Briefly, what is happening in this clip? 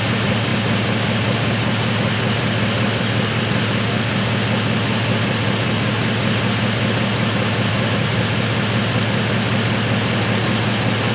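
Truck engine idling steadily, a low, even hum with no change in speed.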